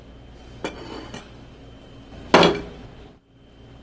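A dinner plate set down on a restaurant table: a light clatter about a second in, then one sharp, loud clack with a brief ringing decay past halfway.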